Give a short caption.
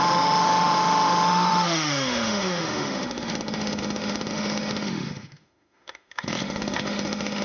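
Ryobi EK-230 brush cutter's small two-stroke engine running.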